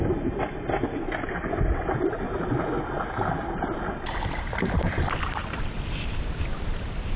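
A hooked bass thrashing and splashing at the water's surface beside a small boat, with a few sharp knocks about five seconds in.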